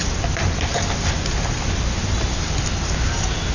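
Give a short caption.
Oyster mushrooms being torn apart by hand over a plastic basin: scattered soft snaps and rustles as the caps and stems split, over a steady low rumble.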